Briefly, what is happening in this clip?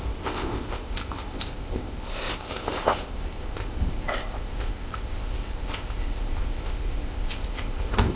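Chewing and crunching a raw vegetable salad, with scattered short sharp clicks of a fork on the plate now and then.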